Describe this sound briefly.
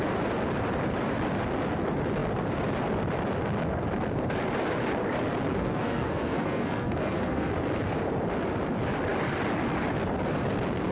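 Wind rushing steadily over the microphone of a camera riding on a moving motorbike, an even, loud roar with no clear engine note above it.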